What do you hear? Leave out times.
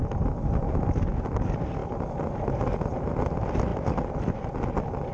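Steady wind rush buffeting the microphone of a camera mounted on a road bike riding at speed, mixed with the bike's own tyre and road noise.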